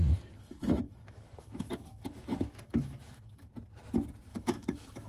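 Irregular light knocks, clicks and rubbing of hand tools and metal parts while the old transmission mount is being unbolted under the car.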